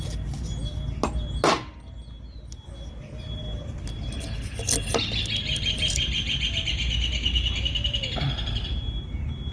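Two sharp knocks of a hammer striking a steel number punch into a soft lead ingot, about a second in, a fraction of a second apart. From about halfway, a bird chirps rapidly for about four seconds.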